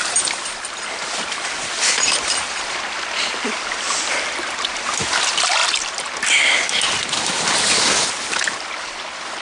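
Stream water running, with irregular splashes and sloshing as clothes are rinsed in it by hand.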